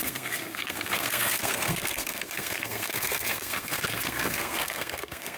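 Tissue paper crinkling and rustling as it is pulled open by hand, in an irregular run of sharp crackles.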